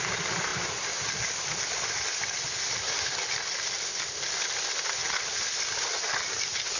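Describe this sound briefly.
Steady rushing hiss of downhill skiing: wind across the camcorder's microphone and skis sliding over groomed snow, with a low rumble underneath.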